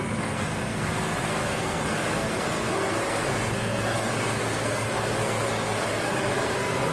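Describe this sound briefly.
Old diesel trucks driving slowly past on the road, a steady engine drone over traffic noise.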